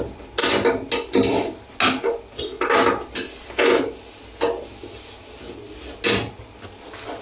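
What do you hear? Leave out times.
Metal gas-stove burner heads and caps clinking and clattering as they are handled and set back onto the cooktop. The knocks come irregularly, several louder ones among lighter taps.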